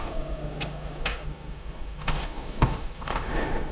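Laptop keyboard being typed on: several scattered key clicks, spaced irregularly.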